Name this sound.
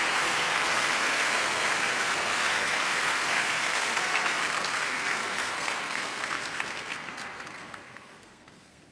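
applause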